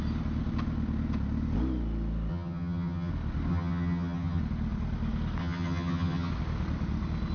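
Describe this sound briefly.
Suzuki Hayabusa's inline-four engine idling low and steady in slow traffic.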